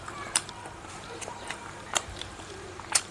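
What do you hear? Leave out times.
Close-miked chewing of grilled frog: a dozen or so sharp, irregular crunches and mouth clicks against a quiet background.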